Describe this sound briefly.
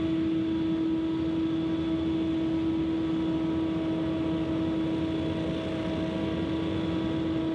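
Stand-on leaf blower's gas engine and fan running steadily at one speed: a loud constant drone with a strong steady tone.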